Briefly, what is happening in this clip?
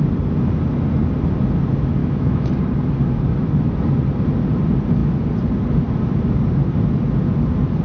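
Steady cabin drone of a Boeing 737-900ER airliner in flight: a low, even rumble of its two CFM56-7B engines and the air rushing past the fuselage, heard from a passenger seat.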